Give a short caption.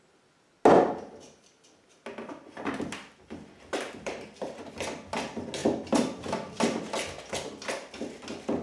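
A hand stirring dry whole-grain flour and ground spices in a bowl: the soft rasp of fingers dragging through flour and brushing the bowl's side.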